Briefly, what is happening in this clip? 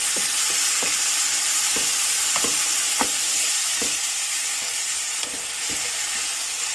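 Yogurt-marinated chicken with onion and garlic sizzling steadily in hot oil in a non-stick frying pan. A wooden spatula stirs it, scraping and tapping on the pan at irregular moments.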